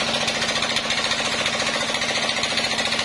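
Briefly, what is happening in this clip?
Vertical band sawmill running steadily, its blade ripping lengthwise through a log, over a constant hum.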